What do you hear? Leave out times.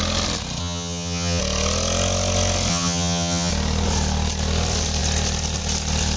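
GT Shakti wheel-type brush cutter's small four-stroke engine running at high speed while its spinning cutting head trims grass.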